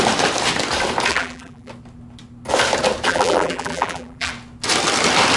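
Zip-top plastic bag crinkling as chopped vegetables are shaken out of it and scattered onto parchment paper on a baking tray, in rustling stretches with a pause of about a second about a second in.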